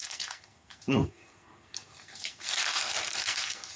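Paper or plastic wrapper around a steamed meat bun crinkling as it is handled, a crackling stretch of about a second past the halfway point.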